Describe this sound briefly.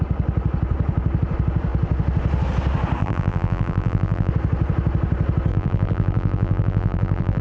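Honda Super Cub 110's single-cylinder four-stroke engine, fitted with a Kitaco classic down muffler, picked up by a clip-on mic at the rider's waist.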